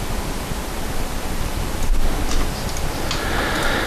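Steady background hiss with a few faint computer mouse clicks, about halfway through and again near the end.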